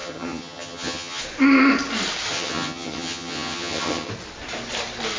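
Indistinct chatter and shuffling of people settling around a conference table, with one short, loud pitched sound about one and a half seconds in.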